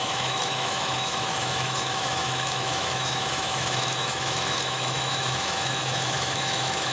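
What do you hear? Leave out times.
Electric hand mixer running, its beaters whisking egg, sugar and oil into a batter.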